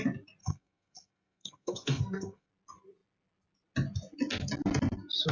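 Typing on a computer keyboard: three short runs of keystrokes with brief pauses between them.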